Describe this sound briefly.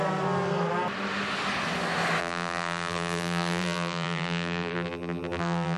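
Race car engines at hard throttle on a circuit, climbing in pitch through the revs and dropping at each gear change and lift for the corners, one car after another.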